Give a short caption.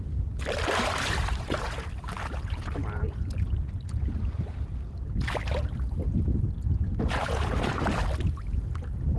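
Water splashing around a landing net held over the side of a boat, in four separate bursts, over a steady low wind rumble on the microphone.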